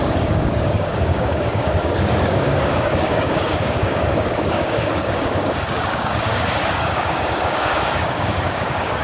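Steady rushing noise of wind buffeting the microphone, with an unsteady low rumble.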